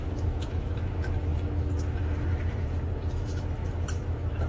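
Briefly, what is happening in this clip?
Light, irregular clicks of metal tongs knocking against a stainless ladle and pan while twisting bucatini into a nest, over a steady low background hum.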